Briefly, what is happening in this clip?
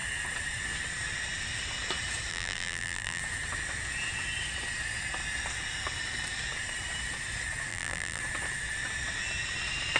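Forest insects buzzing in a steady chorus.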